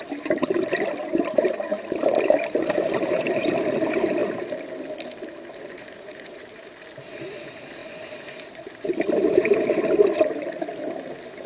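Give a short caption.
Scuba diver breathing through a regulator underwater.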